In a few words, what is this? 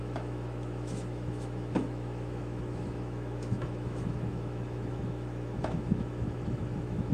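cordless drill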